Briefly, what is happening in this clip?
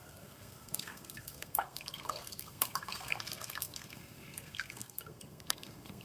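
Water sloshing and dripping as a cloth bundle of fresh chhena (paneer curds) is lifted out of water and squeezed by hand.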